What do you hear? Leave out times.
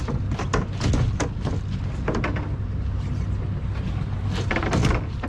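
A motorboat's engine idling at a steady low hum.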